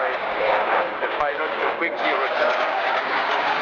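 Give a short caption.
Dassault Rafale's twin Snecma M88-2 jet engines, loud and steady through a low display pass.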